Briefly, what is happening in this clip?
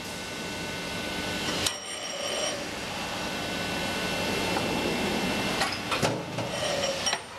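Plastic injection moulding machine working through a mould trial cycle, the mould opening and closing.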